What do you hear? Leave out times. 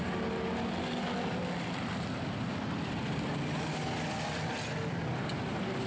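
Several race car engines running and revving at once, rising and falling in pitch as the cars lap the dirt oval.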